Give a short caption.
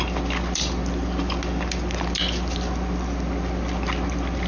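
Close-up eating sounds: a sauce-dipped king crab leg being handled, its meat bitten and chewed, with wet squishes and scattered sharp clicks from the shell, over a steady low hum.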